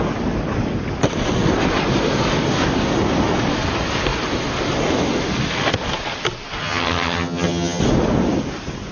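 Wind rushing over the microphone of a camera moving down a ski slope, with the steady hiss of a snowboard sliding on snow. A few sharp clicks come through, and a brighter burst of scraping follows a little past halfway.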